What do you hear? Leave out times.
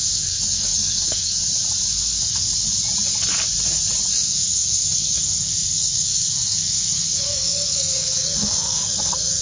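Steady high-pitched drone of an insect chorus, unchanging throughout.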